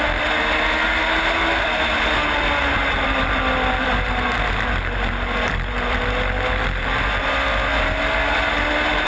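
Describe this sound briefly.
Onboard sound of a Legends race car's Yamaha motorcycle engine at racing speed.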